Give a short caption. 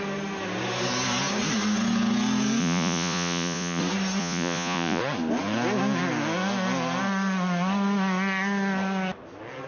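Two-stroke motocross bike engines, among them a Honda CR125, revving hard and rising and falling in pitch as bikes pass one after another.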